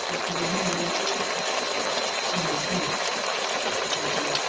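Curry simmering in a steel wok over a gas burner: a faint, steady bubbling hiss.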